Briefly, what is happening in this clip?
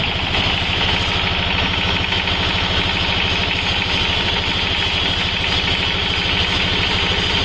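Stainless steel hammer mill with cyclone running under load, driven by a small stationary engine, grinding material fed into its hopper: a loud, steady, rapid mechanical clatter with a rushing hiss from the mill and cyclone.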